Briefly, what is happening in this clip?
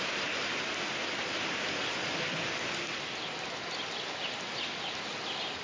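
Steady rushing background noise of a rural village street.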